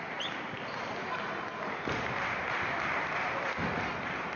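Table tennis hall sounds: the small sharp ticks of celluloid table tennis balls striking bats and tables, over a steady background of many voices.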